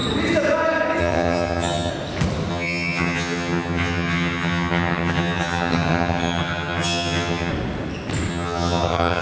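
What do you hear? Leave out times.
Children's futsal match in a large gym hall: players and onlookers calling out and shouting throughout, with repeated knocks of the ball being kicked and bouncing on the wooden floor.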